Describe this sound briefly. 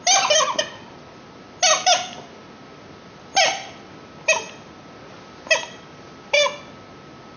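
Rubber squeaky toy squeaking as a boxer dog bites down on it.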